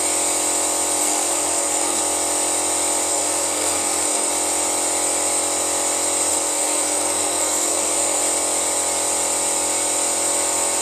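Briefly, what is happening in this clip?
Steady motorised whine of an engine-flush machine's pump running and circulating fluid through the hoses and canister.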